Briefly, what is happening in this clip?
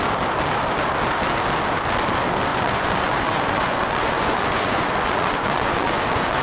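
Beehive fireworks: masses of bottle rockets and firecrackers going off at once, a loud, continuous crackle with no gaps.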